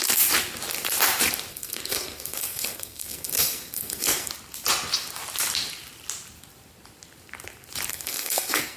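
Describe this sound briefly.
Hands squeezing, kneading and stretching thick slime studded with small beads, giving rapid sticky clicks and small pops as air pockets burst. The sound comes in four long runs separated by brief pauses.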